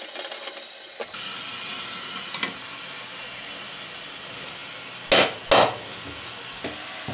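Two sharp plastic clicks about half a second apart as the push-button flush actuator of an Ifö Cera toilet is pressed down into its seat in the cistern lid, among faint handling ticks and rustles.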